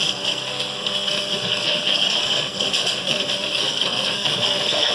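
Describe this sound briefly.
Diesel engine of a JCB compact telescopic loader running steadily under load as it pushes a box grader through loose soil, with an even hiss over the engine note.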